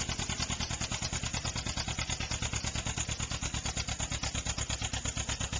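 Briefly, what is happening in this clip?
Antique John Deere two-cylinder tractor engine pulling a weight-transfer sled under heavy load, its exhaust popping in a fast, even beat.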